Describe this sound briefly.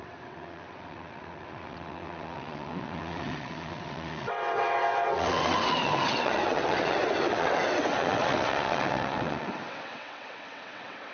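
LIRR EMD DE30AC diesel-electric locomotive approaching with its engine running and growing louder.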